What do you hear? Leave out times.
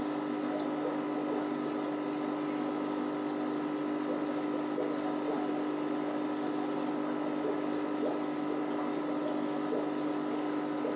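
Aquarium filter running: a steady hum with water bubbling and trickling, and a few faint ticks.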